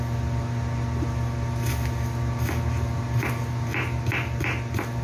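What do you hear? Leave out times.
Kitchen knife slicing a red onion on a wooden cutting board.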